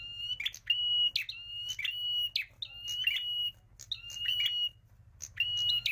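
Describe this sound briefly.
Ashy tailorbird (prenjak merah) singing.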